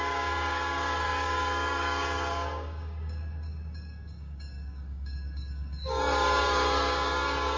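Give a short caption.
Passenger train's horn sounding the grade-crossing signal: two long blasts, a short one and a final long one, a many-note chord. Under the first two-thirds, the low rumble of the passenger cars rolling past fades out.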